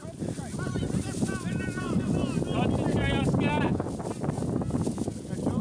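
Several distant voices shouting and calling across the pitch, some high-pitched like children's, loudest in the middle, over a steady low rumble.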